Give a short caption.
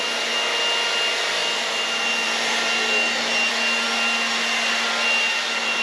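Handheld leaf blower running steadily with a high whine, blowing dust out of a barn aisle.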